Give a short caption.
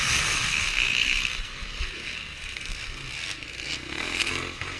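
Enduro dirt bike engine heard close up from the bike itself, revving hard and easing off again and again as it is ridden over rough trail, with the throttle briefly shut a few times.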